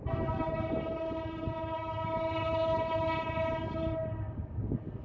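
Locomotive's Nathan K5LLA five-chime air horn blowing one long blast of about four seconds over the low rumble of the approaching train; the horn is fouled, giving an ugly-sounding chord.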